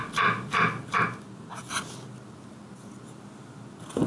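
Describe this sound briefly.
Kitchen knife slicing white button mushrooms on a wooden cutting board.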